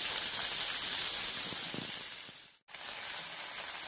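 Chopped cluster beans sizzling in hot oil in a stainless-steel kadai, a steady frying hiss. It fades out briefly a little before the 3-second mark and comes back.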